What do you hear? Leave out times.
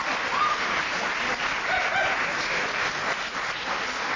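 Audience applauding steadily, with a few short shouted cheers over the clapping.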